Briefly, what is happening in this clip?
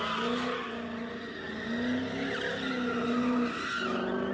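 A car doing donuts on concrete.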